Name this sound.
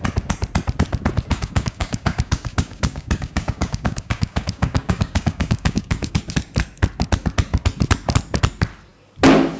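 hand slaps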